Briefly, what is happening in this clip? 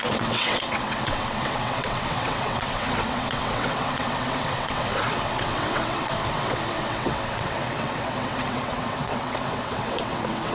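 A plastic card scraping and rubbing over vinyl transfer tape on a laptop lid to press a vinyl decal down.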